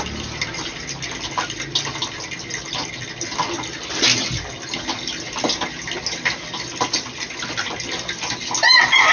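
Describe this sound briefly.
Water splashing and pouring as a person bathes, with scattered small splashes throughout.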